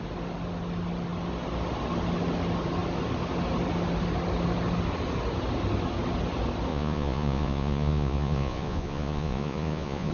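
Steady low hum of a running vehicle over a constant noise haze, with rustling from the phone being moved.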